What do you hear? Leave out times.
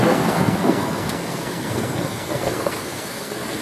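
Heavy rain pouring down steadily in a thunderstorm.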